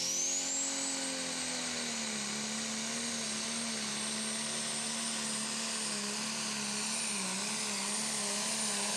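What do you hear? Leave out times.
Modified John Deere pulling tractor's turbocharged engine running at full throttle under load while pulling the sled.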